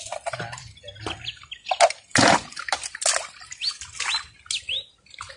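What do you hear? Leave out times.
Irregular wet splashing and slapping of water as fish are handled in the net and basket.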